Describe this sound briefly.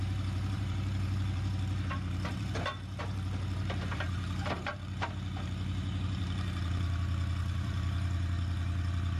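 A 1973 Ford 750 truck's V8 gas engine idling steadily.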